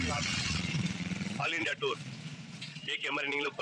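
A man speaking over a motor vehicle engine running low and steady, which drops away a little under two seconds in.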